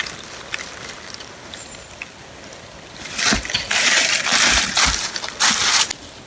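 Dry leaves and twigs crunching and rustling in a run of short bursts, starting about three seconds in, as firewood is gathered by hand from the leaf litter.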